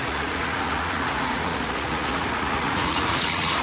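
Sewing machine running steadily, stitching a double piping strip along a dress neckline; the sound grows a little louder near the end.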